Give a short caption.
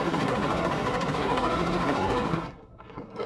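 Electric domestic sewing machine stitching steadily at speed through fabric.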